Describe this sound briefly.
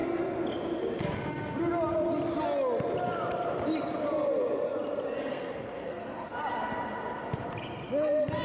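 Futsal play echoing in a sports hall: the ball being kicked and bouncing on the wooden court amid players' and spectators' shouts.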